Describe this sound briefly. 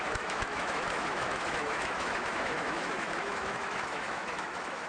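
A large audience applauding.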